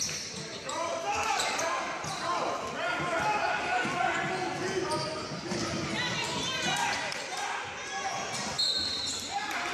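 A basketball game in an echoing gym: a ball bouncing on the hardwood court under the shouts and chatter of players and spectators, with a short high squeak about eight and a half seconds in.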